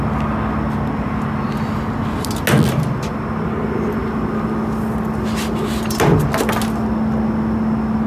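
Two heavy thuds about three and a half seconds apart: a hooked snake being slammed down onto the boards of a wooden dock at the end of a fishing line. A steady low hum runs underneath.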